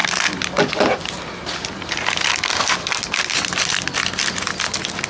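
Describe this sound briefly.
A bundle of small chili-powder sachets crinkling and crackling in the hands while scissors snip them open, a quick, irregular run of crackles and snips.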